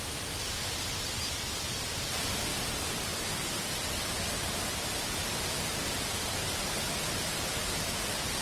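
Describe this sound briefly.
Steady rushing of a mountain stream.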